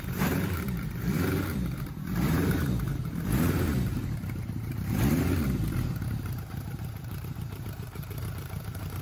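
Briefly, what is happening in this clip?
1977 Kawasaki KZ1000's air-cooled inline-four engine running on its first startup after an engine rebuild.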